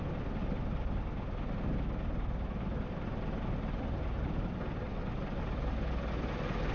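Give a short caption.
A motorized outrigger boat's engine running steadily underway, a continuous low hum with a hiss of water and air.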